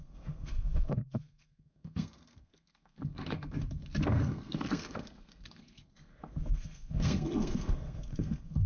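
Footsteps, scuffs and irregular thuds of someone walking over debris on a cluttered floor and pushing through a door, with rustling.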